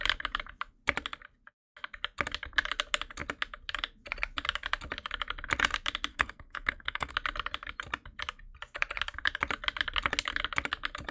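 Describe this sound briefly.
Fast, continuous typing on an aluminium NK65 keyboard with NovelKeys Cream linear switches, lubed with Krytox 205g0 and fitted with TX switch films, under GMK keycaps.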